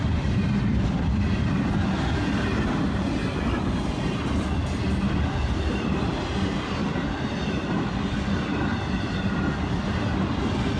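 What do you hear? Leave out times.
Florida East Coast Railway double-stack container well cars rolling past close by: steel wheels clacking over the rail joints and cars rattling, with a wavering high wheel squeal over the top.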